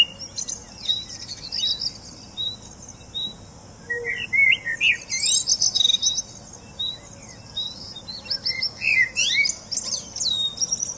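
Several birds chirping and calling together, with one bird repeating a short high note every half second to a second among quicker warbling calls.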